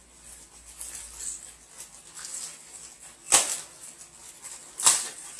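Clear plastic packaging bag rustling and crinkling as it is pulled open by hand, with two sharp snaps, one about three and a half seconds in and another a second and a half later.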